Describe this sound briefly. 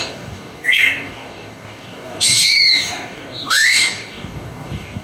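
African grey parrot calling in a rapid string of short whistles and harsh squawks, several whistles sliding upward in pitch.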